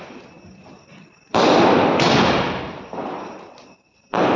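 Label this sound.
fireworks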